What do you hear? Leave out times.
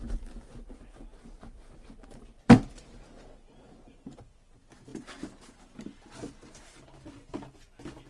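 A sealed cardboard shipping case being opened and unpacked by hand. Cardboard scrapes and rustles.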